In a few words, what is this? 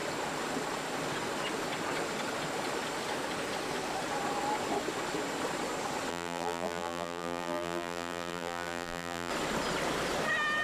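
stream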